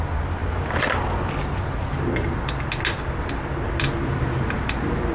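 Light metallic clicks and taps from hands and a small tool working on a cable modem's circuit board, heatsink and metal shield: a quick double click about a second in, single ones later, and another pair near the end, over a steady low hum.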